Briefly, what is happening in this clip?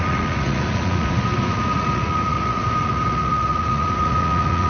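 Erema RM160E plastic recycling extrusion and pelletizing line running: loud, steady machine noise with a high, steady whine over a low hum.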